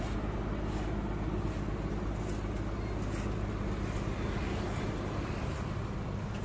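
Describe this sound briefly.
Heavy diesel engine noise from an asphalt milling machine and its dump truck working steadily, with scattered light clicks and scrapes.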